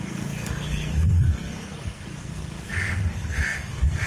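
A crow cawing repeatedly, starting about three seconds in, roughly one caw every two-thirds of a second. Low rumbles sound on the microphone, the loudest a little over a second in.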